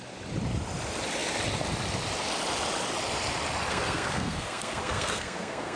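Stream water rushing and splashing through the sticks and mud of a beaver dam, a dense steady rush that starts about half a second in, with uneven low rumbles of wind on the microphone.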